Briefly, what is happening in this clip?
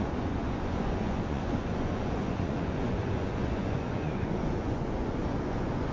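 Steady rush of wind over the microphone of a motorcycle at riding speed, with the bike's engine running and its tyres on a wet road underneath.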